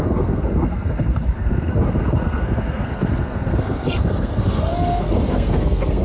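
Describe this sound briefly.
Diesel engine of a light truck loaded with sugarcane, running as it drives past close by on a dirt track.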